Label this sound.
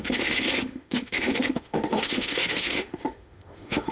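sandpaper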